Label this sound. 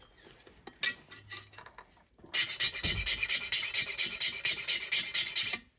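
metal file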